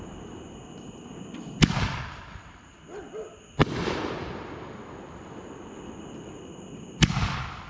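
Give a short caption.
5-inch canister aerial firework shells going off in succession.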